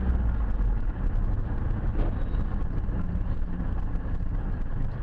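Car driving in town, heard from inside the cabin: a steady low rumble of engine and road noise.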